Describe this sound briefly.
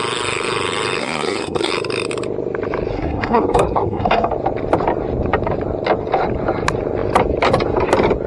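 Small fishing boat's engine running steadily under way, a constant drone.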